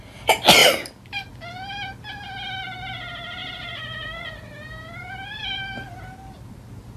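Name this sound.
cat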